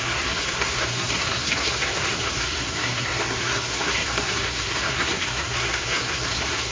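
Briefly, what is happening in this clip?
Chicken karaage pieces frying in a shallow pan of hot oil, sizzling steadily with many small crackles, over a low steady hum.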